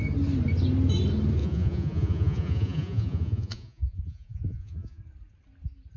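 A motor vehicle engine running close by with a steady low rumble. It cuts off abruptly about four seconds in, leaving a much quieter outdoor background with a few soft low thumps.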